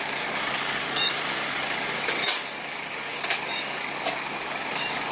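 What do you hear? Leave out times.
Parked fire engines' engines idling steadily.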